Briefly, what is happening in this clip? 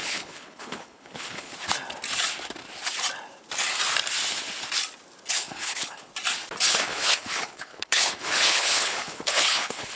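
Metal-bladed snow shovel scraping into and scooping heavy snow in a run of irregular strokes.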